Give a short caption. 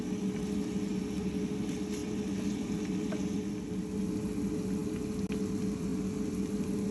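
Air fryer fan running with a steady hum, over onions sizzling in oil in a pan.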